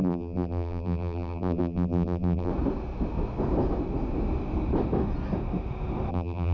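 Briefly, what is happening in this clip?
Yamanote Line electric commuter train heard from inside the car while running.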